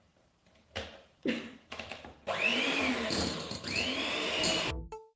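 Electric hand mixer beating chocolate cake batter in a glass bowl. It starts a little under two and a half seconds in and runs for about two and a half seconds, its whine rising and falling twice as the beaters work. Two short knocks come before it.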